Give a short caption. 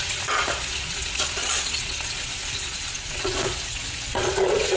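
Fish-sauce mixture with minced garlic and chili being poured into a nonstick frying pan with a little hot oil and stirred with a spatula, sizzling.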